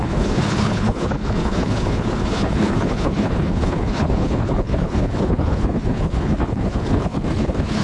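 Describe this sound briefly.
Heavy wind buffeting the microphone over rushing water and spray from a boat running fast across open sea, with a steady engine hum underneath.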